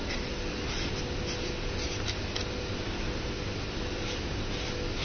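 Cotton cleaning swab rubbing along the edge of a mirrorless camera's exposed image sensor: soft, scratchy strokes, several in the first two and a half seconds and a few more near the end, over a steady low hum.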